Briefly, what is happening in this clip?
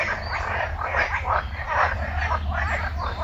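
A chorus of many frogs calling at once, a dense stream of short, rapid calls overlapping without a pause.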